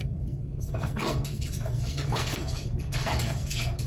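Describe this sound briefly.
Pet dogs playing.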